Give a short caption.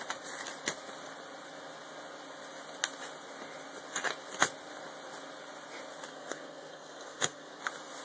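Sheet of paper crackling and rustling as a cat bites and tugs at it: a handful of sharp, brief crackles with softer rustling between, over a faint steady hiss.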